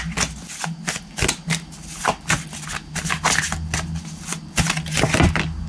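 Tarot cards being shuffled and handled by hand: a quick, irregular run of crisp card clicks and flicks, loudest a little past four and a half seconds in.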